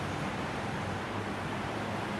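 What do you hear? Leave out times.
Road traffic with buses passing close by: bus engines and tyre noise in a steady, loud mix.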